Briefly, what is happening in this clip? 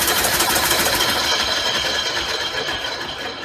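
Home-built oval-ring compressed-air engine running on two air cylinders.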